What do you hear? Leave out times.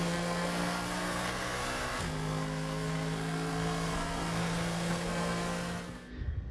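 Mercedes SLS AMG GT3's 6.2-litre V8 running hard on track, holding a steady high note for long stretches, with gear changes stepping the pitch and a few falling runs as it downshifts.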